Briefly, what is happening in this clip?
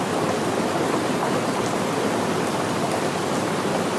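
Steady rain falling: an even, unbroken hiss with scattered light taps of drops.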